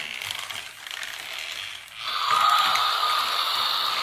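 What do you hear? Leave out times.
TOMY Zoids RZ-064 Gojulas Giga toy in pursuit mode.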